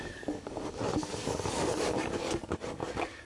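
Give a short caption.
Irregular scraping, rustling and small knocks of handling noise, uneven in loudness, with no steady motor or fan sound.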